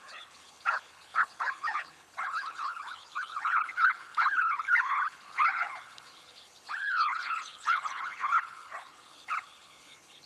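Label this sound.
animal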